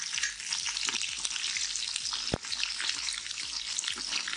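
Chopped shallots sizzling and crackling in hot oil in a metal pot, with one sharp click about halfway through. A ladle stirs them near the end.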